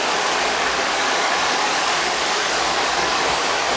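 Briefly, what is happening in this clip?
Postwar Lionel O-gauge trains running close past on three-rail tinplate track: a steady rumbling whir of electric motors and metal wheels.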